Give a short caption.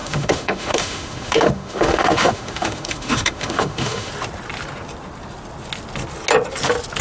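A cut, rusty steel transmission cooler line being worked free from under a truck, clicking, knocking and scraping against the frame and nearby parts in irregular bunches.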